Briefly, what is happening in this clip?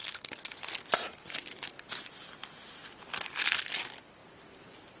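Foil trading-card pack wrappers crinkling and tearing in bursts as a pack is opened and the cards handled.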